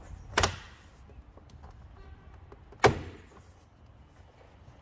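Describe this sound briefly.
Plastic retaining clips of a Seat Leon Mk3 front door card snapping free one by one as the trim panel is pulled away from the door by hand.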